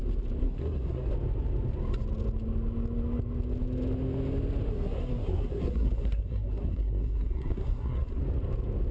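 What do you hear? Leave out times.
Audi RS4 B5's 2.7-litre twin-turbo V6 under hard acceleration, heard from inside the cabin. Its note climbs in pitch in several long sweeps, over a constant loud road and wind rumble.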